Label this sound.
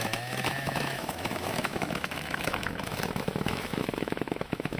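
tree falling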